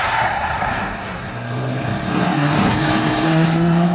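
Subaru's flat-four engine driven hard through a bend, with tyre scrub in the first second as the car slides, then a steady engine note that grows louder about one and a half seconds in as the car accelerates out of the corner.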